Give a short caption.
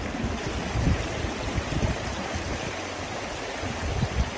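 Shallow mountain river running over a stony bed, giving a steady rushing hiss.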